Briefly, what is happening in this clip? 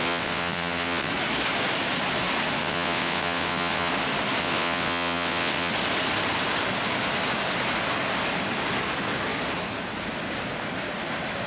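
Loaded tank wagons of a freight train rolling past, wheels rumbling and clattering on the rails.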